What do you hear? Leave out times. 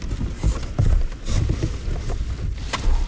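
A large cardboard shipping box being handled and opened, heard from inside the box: dull thuds, rubbing and scraping of the cardboard.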